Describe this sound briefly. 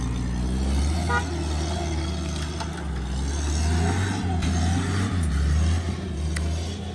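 Ford GPW jeep's engine running under load as it climbs a rough dirt track, its pitch rising and falling with the throttle.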